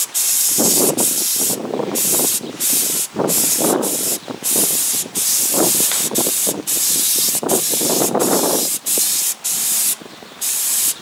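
Harbor Freight gravity-fed HVLP spray gun hissing faintly in about a dozen short trigger-pull bursts with brief gaps between them, laying a light dusting coat of paint. The hiss cuts off suddenly near the end.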